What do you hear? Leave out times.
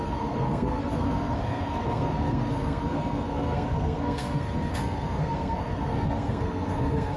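SMRT Kawasaki–CSR Sifang C151A metro train car running between stations, heard from inside the car. A steady rumble of wheels on rail with a constant hum.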